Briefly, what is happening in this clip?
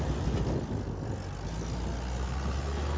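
Bobcat 773 skid-steer loader's diesel engine running as the machine drives and turns on dirt, its pitch shifting up and down with throttle and load.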